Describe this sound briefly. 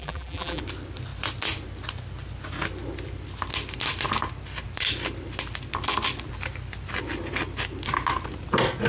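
A turkey feather quill being split and trimmed by hand with a pocket knife and scissors: a scattered run of sharp cracks and snips, with soft tearing of the feather between them.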